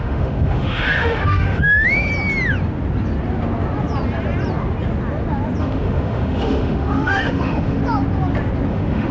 Sanmin Park - In the park
Kids are playing games, Old people playing chess chat, Sony ECM-MS907, Sony Hi-MD MZ-RH1 (SoundMap20120329- 30)